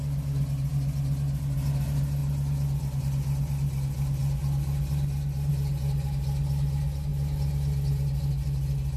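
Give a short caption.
Chevrolet small-block V8 of a 1981 Camaro Z28, rebuilt with a Crane 3/4 race cam, idling steadily.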